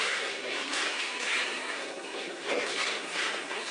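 A person chewing a bite of a tuna salad sandwich with wilted lettuce: faint, soft mouth noises, a little louder about one and a half seconds in and again near the three-second mark.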